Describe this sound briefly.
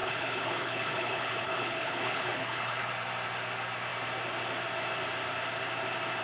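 Metal lathe running steadily with its chuck spinning: a constant high-pitched whine over a lower hum, with no cutting chatter or bursts.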